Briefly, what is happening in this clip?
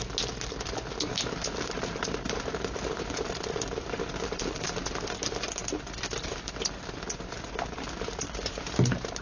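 Fried potato slices being mashed in a plastic bowl: a steady patter of small taps and scrapes as the utensil works the soft potato against the bowl.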